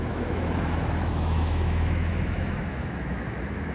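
A car passing on the street, its low engine and tyre rumble swelling to a peak about two seconds in and then easing off.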